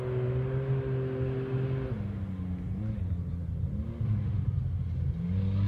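A vehicle engine running steadily, dropping in pitch about two seconds in, revving up briefly twice, then growing louder near the end.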